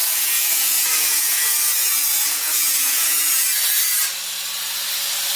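Angle grinder with a cutting disc slicing through a sheet-steel shelf panel, a loud, steady grinding whine. A little past four seconds in the cut breaks through and the sound drops, the grinder running on more quietly with no load.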